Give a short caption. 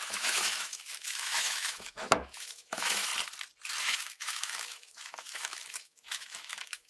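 Styrofoam beads pouring from a plastic bag onto slime in several hissing rushes. After a short pause, hands squish and crunch the slime mixed with styrofoam beads and cubes, a steady run of crackly squelches.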